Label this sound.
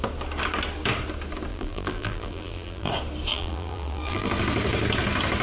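toy motor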